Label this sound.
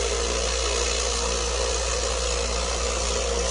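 rock tumbler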